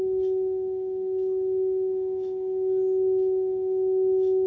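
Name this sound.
singing bowl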